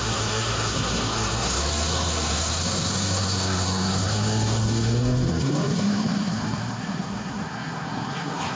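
V8 muscle car accelerating hard, its engine note rising over about four seconds and then levelling off, over the steady running of another engine.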